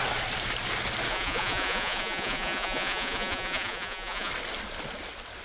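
Steady rushing-water ambience, like surf or a stream, fading out to silence near the end.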